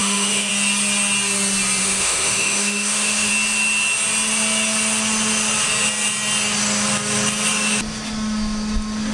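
A power tool running steadily with a harsh, hissing grinding noise. It starts abruptly just after the beginning and changes about seven and a half seconds in, over a steady low hum.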